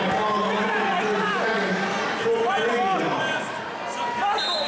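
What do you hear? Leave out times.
Many overlapping voices of spectators and coaches echoing in a large gym.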